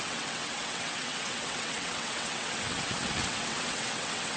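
Heavy thunderstorm rain falling in a steady downpour.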